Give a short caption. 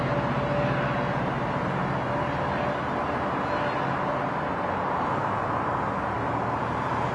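GO Transit MP40PH-3C diesel locomotive pulling away.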